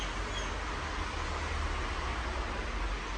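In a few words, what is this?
ceiling fan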